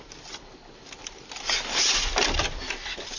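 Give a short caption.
Thin split-bamboo strips clicking and rustling in the hands as they are woven, bent into a hoop and bound. Irregular small ticks throughout.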